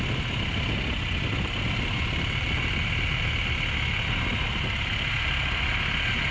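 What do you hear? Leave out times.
BMW GS motorcycle being ridden on a dirt road: the engine runs steadily under an even rush of tyre-on-gravel and wind noise, heard from a camera mounted by the front left blinker.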